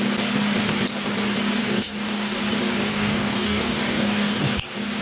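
A steady fan-like hum runs throughout. Two sharp clicks come about 1.5 and 4.5 seconds in, with a fainter one near 1 second, as the opened-up snap button machine's shaft and linkage are handled.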